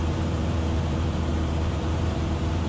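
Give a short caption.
Single-engine light propeller plane's engine and propeller droning steadily in flight: a deep, even hum with a few steady higher tones over it.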